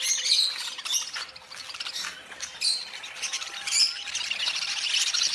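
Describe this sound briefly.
A large flock of budgerigars packed in stacked shipping crates, chattering continuously with many overlapping chirps and squawks.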